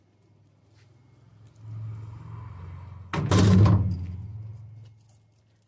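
Handling noise from things being moved and picked up: a sudden loud clatter about three seconds in fades out over a second or so. A faint low hum sits under it, with a few small clicks afterwards.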